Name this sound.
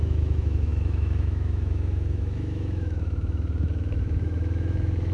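motorcycle engine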